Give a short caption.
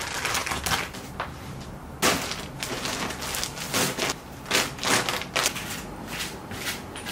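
Irregular crinkling and rustling in short bursts, on and off, of something crinkly such as plastic or paper being handled.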